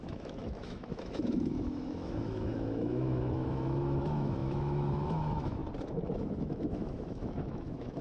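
KTM dirt bike engine running on a steep rocky trail. It revs up about one and a half seconds in, then holds a fairly steady pitch before the revs waver again.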